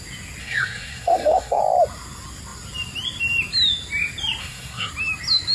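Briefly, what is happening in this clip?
Spotted dove cooing.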